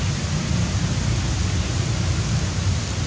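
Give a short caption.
Steady rushing noise with a low rumble and hiss, typical of wind buffeting the microphone outdoors.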